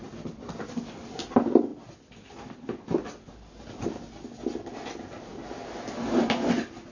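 Cardboard box being opened by hand: irregular rustling and scraping of cardboard with short knocks, loudest about one and a half seconds in and again near the end.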